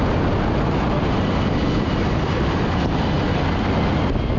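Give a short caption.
Steady rush of wind and road noise from a moving vehicle, with wind buffeting the microphone.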